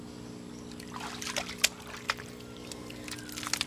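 Wet mud and muddy water being scooped by hand from a shallow dug pit: squelches, drips and small splashes, with a few sharp wet slaps.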